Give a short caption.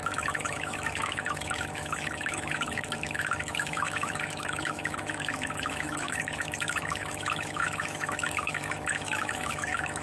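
Water trickling and splashing steadily into a fish tank, as from a spout or filter outflow, over a low steady hum.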